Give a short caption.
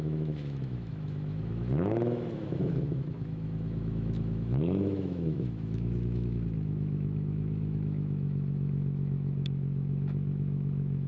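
Nissan 350Z's V6 engine running through an aftermarket exhaust, with the throttle blipped over and over.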